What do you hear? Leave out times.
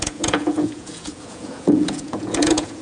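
Ratchet loosening a fuel-tank strap bolt.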